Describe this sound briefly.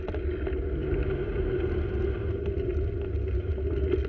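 Wind rumbling on the microphone of a bicycle-mounted camera while riding, mixed with tyre and road noise, with a few short knocks.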